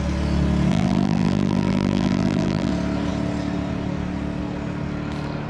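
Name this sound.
vehicle engine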